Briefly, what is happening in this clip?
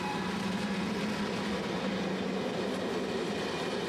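SBB RAe TEE II electric trainset departing past at close range: its coaches' wheels run steadily on the rails.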